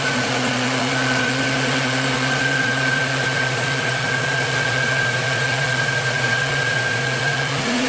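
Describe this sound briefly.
Honda B16 four-cylinder engine running in a CRX on its first start after a new timing belt and water pump.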